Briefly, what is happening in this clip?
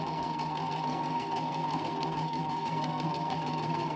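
Domestic electric sewing machine stitching free-motion embroidery, the needle running continuously with a steady motor whine.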